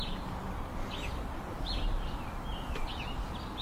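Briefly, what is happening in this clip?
Small birds chirping in short, repeated calls over a low, steady background rumble.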